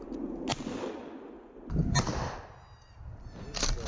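Shotgun shots in woods: several sharp reports, the loudest about two seconds in, each fading off in echo.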